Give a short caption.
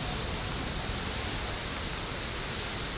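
Wood fire burning in a fire pit: a steady rushing noise from the flames with a low rumble and a few faint ticks.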